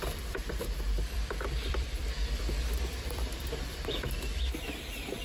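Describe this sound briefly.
Wiring cables being handled and pulled through the plastic dash opening: scattered rustling, scraping and small clicks of cable against trim.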